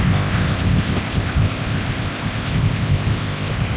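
Steady rush of Wailua Falls, a tall twin waterfall plunging into its pool, with an uneven low rumble underneath.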